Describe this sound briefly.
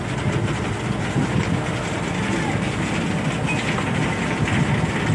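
Hail and heavy rain pelting down in a dense, steady clatter, with wind buffeting the microphone.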